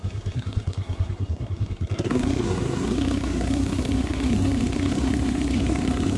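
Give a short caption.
ATV engine ticking over with a pulsing beat.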